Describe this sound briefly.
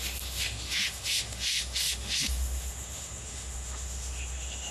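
Rural outdoor ambience: birds chirping and calling on and off.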